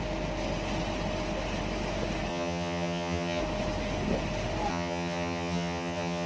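A ferry's engine running steadily with a constant drone.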